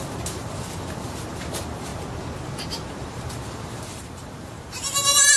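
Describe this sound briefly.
Young livestock bleating: several shrill, quavering bleats.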